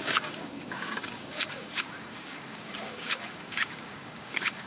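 Dry grass and brush being worked by hand, probably cut: a string of sharp, crisp rustling snaps at an uneven pace, with a pause of about a second near the middle.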